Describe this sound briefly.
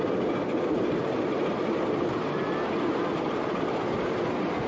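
Coal-fired live-steam miniature ride-on locomotive running along the track, a steady, rapid mechanical clatter of the engine and wheels on the rails.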